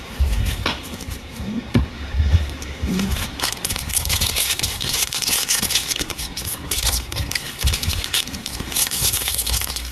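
Foil Magic: The Gathering booster pack wrapper being torn open, then crinkling and crackling as the cards are worked out of it. A few sharp clicks come before the tearing starts, and there is a louder crack near the end.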